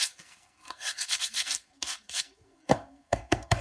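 Brown paper rubbed in quick strokes over dried, textured paint to sand it smooth, followed by a few knocks near the end.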